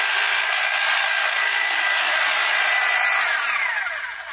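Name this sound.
hedge trimmer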